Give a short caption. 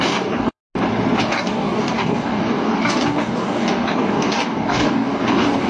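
Caterpillar 306E2 mini excavator running, its diesel engine steady under frequent metal clanks and knocks as the boom and bucket work.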